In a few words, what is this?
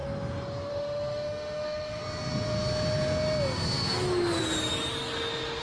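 RC jet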